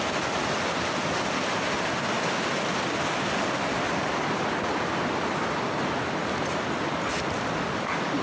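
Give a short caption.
Steady rush of a fast-flowing river over rapids.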